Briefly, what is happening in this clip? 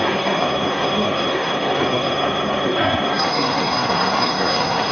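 Steady room noise in a lab: an even hiss with a faint high whine, and two faint clicks early on as a small camera is handled.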